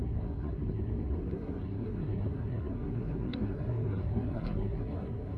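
Steady low rumble heard inside a stopped car's cabin, with two faint short ticks about a second apart near the middle.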